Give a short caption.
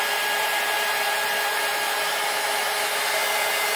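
Handheld electric heat gun running steadily: a constant rush of blown air with a steady whine over it, as it is swept across wet epoxy resin to push the white pigment into lacy wave foam.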